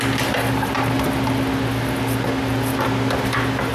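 Bare hands squeezing and rolling raw ground beef and sausage meatloaf mix in a disposable aluminium foil pan: irregular wet squelches and little crackles and clicks as the meat and the foil pan are pressed. A steady low hum runs underneath.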